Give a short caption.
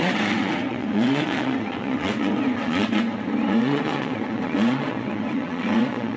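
Ford Capri race car's engine being revved hard in repeated throttle blips, its pitch climbing and falling again and again.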